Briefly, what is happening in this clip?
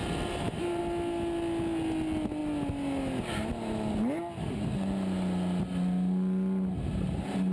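Porsche 997 GT3 RS's 3.8-litre flat-six engine through a Cup race exhaust, heard right at the tailpipes under hard track driving. The pitch climbs under acceleration, holds high for long stretches, and drops sharply with a short break at each of several gear changes.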